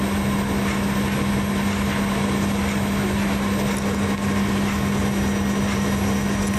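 A steady low hum over an even background hiss, unchanging throughout, with no distinct event.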